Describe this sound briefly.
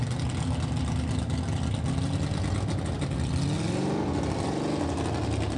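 Big-cam 426 Hemi V8 of a 1968 Dodge Dart drag car running at a lumpy idle while the car creeps along.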